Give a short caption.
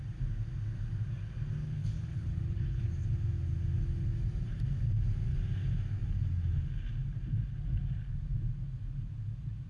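Low, steady rumble of a car driving slowly through city traffic: engine and road noise heard from the car's hood.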